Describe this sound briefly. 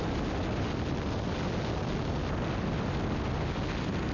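Suzuki SV650's 645 cc V-twin engine running at speed on track, heard mostly through heavy wind rushing over the microphone.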